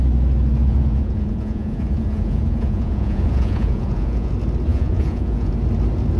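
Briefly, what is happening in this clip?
Scania N230UD double-decker bus heard from inside the passenger cabin while driving: the engine runs steadily under road and wind noise.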